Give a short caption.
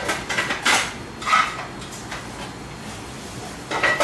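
Cutlery clinking and scraping against a plate in short scattered clusters, each clink ringing briefly, over a low steady room background.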